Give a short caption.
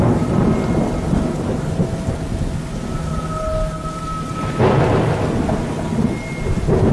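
Thunderstorm with heavy rain falling steadily, broken by repeated thunder cracks and rumbles that start suddenly and die away.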